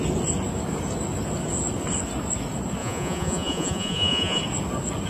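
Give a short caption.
Outdoor ambience of birds and insects.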